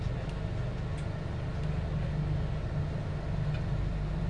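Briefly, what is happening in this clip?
Interior running noise of a Bombardier C801 (Innovia APM 100) rubber-tyred people-mover car travelling along its guideway: a steady low rumble with a constant tone.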